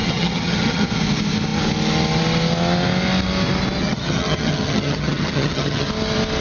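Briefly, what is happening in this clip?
BMW HP4's inline-four engine heard from an onboard camera under a constant rush of wind.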